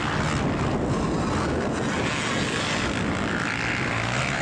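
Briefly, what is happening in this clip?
Motocross dirt bike engines racing around a dirt track, several bikes revving up and down.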